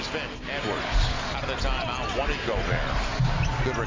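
A basketball being dribbled on a hardwood arena court, heard through a TV game broadcast, with arena crowd noise behind it.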